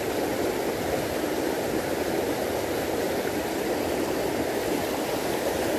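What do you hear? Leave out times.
Shallow rocky mountain stream rushing over rocks close by, a steady loud rush of water.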